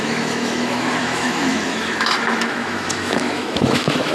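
A small car engine running at low revs as the car manoeuvres to park. From about two seconds in come sharp knocks and clicks of a phone being handled and swung about, the loudest near the end.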